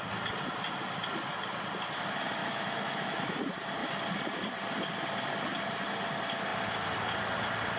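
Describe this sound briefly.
The Sterling L9500 crane truck's Detroit Diesel Series 60 six-cylinder diesel running steadily.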